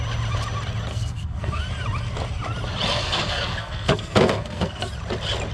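Small electric RC rock-crawler trucks on rocks, their motors whining up and down in pitch as they are throttled. Sharp plastic clacks and knocks come about 3.9 to 4.5 seconds in and again near the end as one truck tumbles over onto its roof on the rocks.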